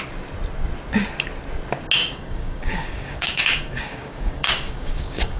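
Screw cap being twisted off a bottle of coffee: a handful of sharp clicks as the cap turns and its seal breaks, with a quick cluster of them in the middle.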